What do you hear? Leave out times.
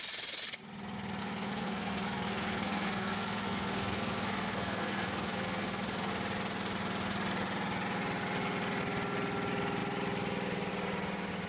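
Three-cylinder air compressor with a 10 hp motor starting with its head pressure relief solenoid open.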